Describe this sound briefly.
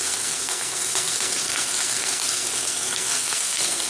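Duck breasts searing skin side down in a hot cast iron griddle skillet: a steady sizzle as the skin crisps, with scattered small pops and spits of fat.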